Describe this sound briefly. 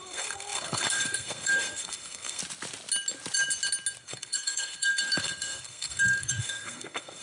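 Goats jostling and butting heads, with a small bell on a goat's collar clinking on and off as it moves.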